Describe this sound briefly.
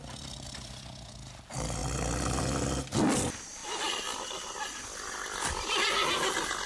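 A run of animal sounds.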